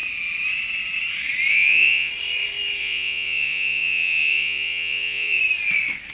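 Carson Nano Tyrann mini RC helicopter's electric motor and rotors whining at a high pitch. The whine rises about one and a half seconds in as it is throttled up and lifts off, wavers while it flies a small circle, and fades away about five and a half seconds in as it comes down.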